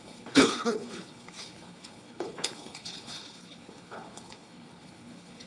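Metal hose clamp and screwdriver clinking and scraping as the clamp is worked into place on a dirt bike's rubber intake boot. Scattered light clicks and ticks, with one louder sharp sound about half a second in.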